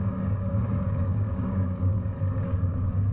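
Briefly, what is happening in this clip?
Steady low rumble of wind buffeting a handlebar-mounted camera and bicycle tyres rolling on asphalt.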